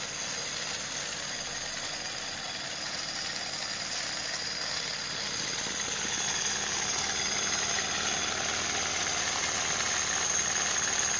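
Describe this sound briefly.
Handmade wooden-stick model engine mechanism running on electric and magnetic drive: a continuous rattling clatter of wooden linkages and parts, with a steady high whine on top.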